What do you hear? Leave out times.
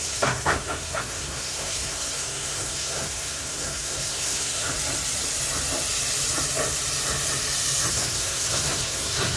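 Narrow-gauge steam locomotive hissing steam loudly and steadily.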